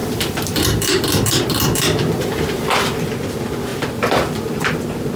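1989 NuTone Decorator ceiling fan running with a faint steady hum. About half a second in comes a quick run of about eight light clicks, and a few single clicks follow later.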